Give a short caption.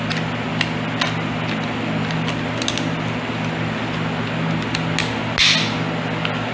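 Small plastic clicks and handling noises as a DJI Osmo Action camera is fitted into its plastic frame case.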